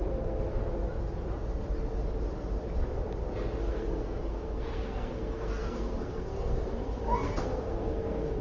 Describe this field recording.
atmosphere of Augsburger Stadtmarkt